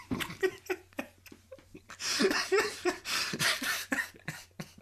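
A man laughing hard in short, broken bursts with breaths between them. The laughter is loudest in the middle and tails off toward the end.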